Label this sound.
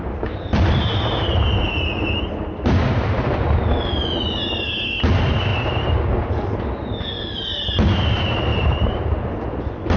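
fireworks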